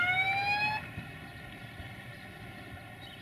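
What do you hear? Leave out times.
Train rumble fading as it moves off.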